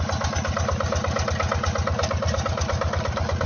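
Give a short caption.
Two-wheel hand tractor's engine running steadily with a fast, even firing rhythm as it pulls a comb harrow through flooded paddy mud.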